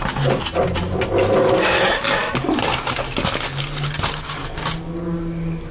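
Aluminium foil sandwich wrapper crinkling and rustling as it is handled and opened, a dense crackle of many small sharp ticks that stops about five seconds in. A low steady hum sounds under it from about four seconds in.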